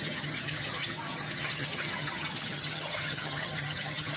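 Forest stream water trickling and running steadily.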